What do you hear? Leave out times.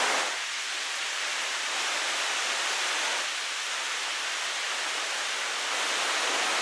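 Rushing, falling water of a waterfall and creek: a steady loud hiss with no low rumble, stepping up and down in level several times.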